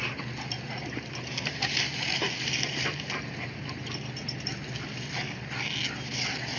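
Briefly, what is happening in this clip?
A Labrador dragging a Christmas tree along asphalt: the branches rustle and scrape with many small crackles over a steady low hum.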